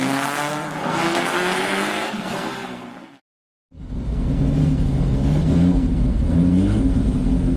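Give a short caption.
Vintage racing car engines revving up and down, heard from inside the cockpit, with the pitch climbing and dropping repeatedly.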